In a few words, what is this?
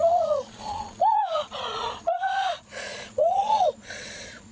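woman's voice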